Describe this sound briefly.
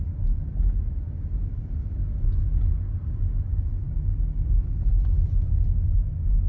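Steady low rumble of a car being driven, heard from inside the cabin: engine and road noise.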